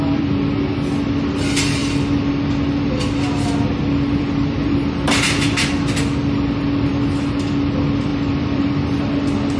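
Steady hum of commercial pizza-kitchen equipment with a constant low drone. A few sharp clatters come about five to five and a half seconds in as metal pizza pans are handled.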